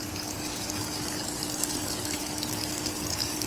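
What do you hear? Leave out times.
Pork belly sizzling on an electric grill pan.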